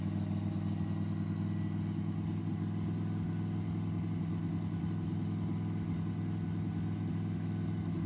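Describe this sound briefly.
Fuel-injected 320 cubic inch Buick straight-eight in a land-speed lakester, idling steadily.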